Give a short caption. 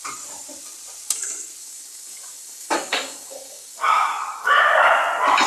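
Tomato frying in a pan on the stove: a faint sizzle with a few sharp clinks of a ceramic bowl and pans.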